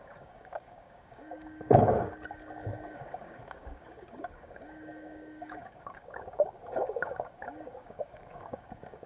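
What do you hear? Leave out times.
Muffled underwater sound of a hand digging and scooping seabed sand, with water swirling and scattered knocks and clicks.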